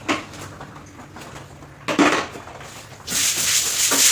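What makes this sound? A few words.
scrubbing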